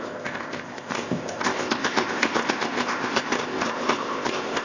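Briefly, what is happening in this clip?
Crowd applause in a sports hall.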